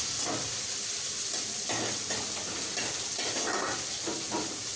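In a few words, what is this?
frying food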